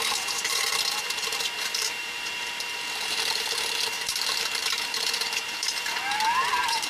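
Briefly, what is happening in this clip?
Scattered clicks, taps and knocks of a screwdriver, screws and small plastic and foam parts being handled on a wooden table, over a faint steady high whine.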